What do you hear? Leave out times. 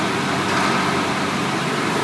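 Racquetball doubles rally: scattered faint thwacks of the ball off racquets and walls.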